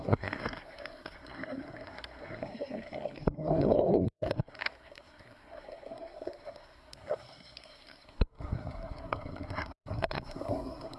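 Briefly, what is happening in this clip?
Underwater sound of scuba divers breathing through their regulators: surges of exhaled bubbles rumbling and gurgling, over a steady hum.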